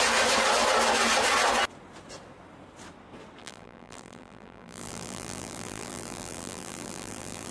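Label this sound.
spray bottle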